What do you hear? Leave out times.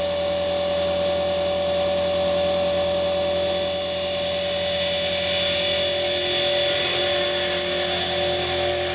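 Align T-Rex 450 XL electric RC helicopter in flight: a steady high motor-and-gear whine with rotor hum, its pitch shifting slightly now and then as it manoeuvres.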